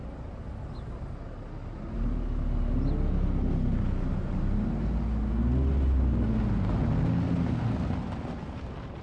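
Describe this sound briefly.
Chevrolet Corvette C8's V8 engine running as the car drives in.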